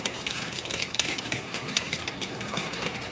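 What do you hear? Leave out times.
Probability machine (Galton board) running: a steady rain-like clatter of many small balls clicking down through its pegs.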